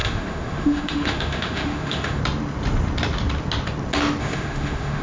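Computer keyboard typing: faint, irregular key clicks as a short line of text is entered, with one louder click a little past three and a half seconds in.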